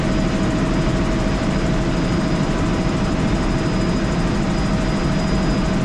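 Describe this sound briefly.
Helicopter in flight heard from inside its cabin: a loud, steady drone of engine and rotor, with a constant high whine running through it.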